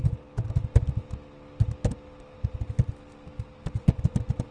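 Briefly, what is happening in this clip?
Computer keyboard typing.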